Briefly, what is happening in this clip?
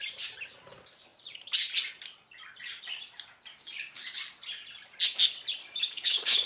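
Budgerigars chattering: a continuous run of fast chirps and clicks, high-pitched, growing louder in several spells.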